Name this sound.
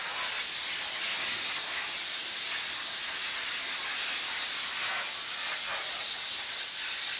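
steam cleaner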